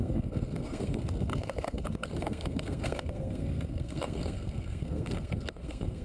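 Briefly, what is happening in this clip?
Mountain bike descending a rough dirt forest trail at speed: a loud, steady rumble from the tyres and frame, with constant rattling, clicks and knocks as the bike hits roots and bumps.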